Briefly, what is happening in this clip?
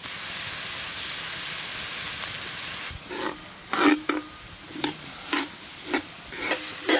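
Shredded chicken and onion sizzling in oil in a large metal pan over a wood fire.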